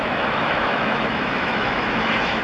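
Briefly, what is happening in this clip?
Boeing 787-8 jet engines on final approach, passing low overhead.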